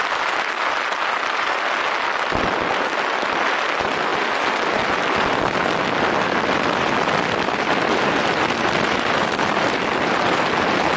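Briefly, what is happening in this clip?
Steady rushing noise of wind blowing over the camera's microphone, mixed with the crackling hiss of bicycle tyres rolling over a rough track on a fast downhill ride.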